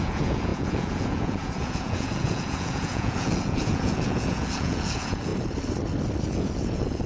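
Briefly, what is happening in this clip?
Farm tractor's diesel engine running steadily under load while towing an earth scraper that is cutting and loading soil.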